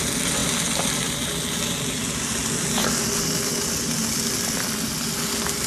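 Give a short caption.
Tomahawk steak and vegetables sizzling on the hot grate of a Weber kettle charcoal grill: a steady hiss with a few faint pops, over a low steady hum.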